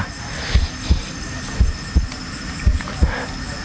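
A series of dull low thumps at uneven intervals, about two a second, with faint steady high-pitched chirring behind them.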